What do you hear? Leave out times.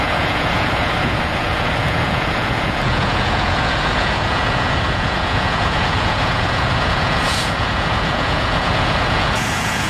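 Heavy rotator tow truck's diesel engine running steadily.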